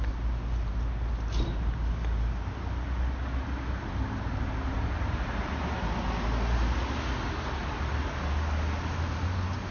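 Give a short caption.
City street traffic.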